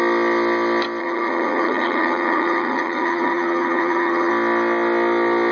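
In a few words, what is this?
machine hum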